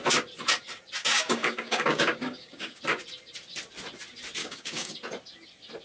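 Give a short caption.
Irregular clicks and knocks of hand work.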